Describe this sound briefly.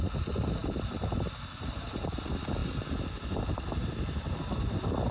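LEGO Technic 42129 Mercedes-Benz Zetros truck's electric motors whining under load, its drivetrain clattering as it crawls slowly up a steep 30-degree ramp. The whine shifts slowly in pitch as the load changes.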